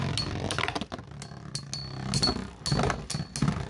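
Beyblade spinning tops battling in a plastic stadium, striking each other and the stadium walls in a run of sharp clinks and clacks over a steady low whir.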